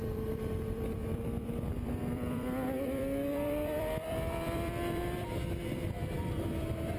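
Kawasaki Ninja ZX-6R 636 inline-four engine heard from on board, its pitch climbing steadily as the bike accelerates, then levelling off about three-quarters of the way through. Wind rush over the microphone.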